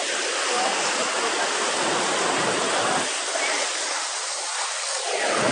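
Small surf waves washing in shallow water, mixed with wind rushing over the microphone. The rush swells and eases, dips a little past the halfway point and swells again near the end.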